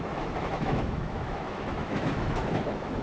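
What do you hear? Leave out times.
Train running on rails, heard from aboard a moving train.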